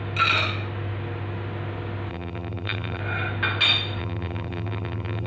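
Cashew nuts tipped from a plastic box into a black iron kadai, with short clinks against the pan: one just after the start, then two close together about three to four seconds in, the last the loudest.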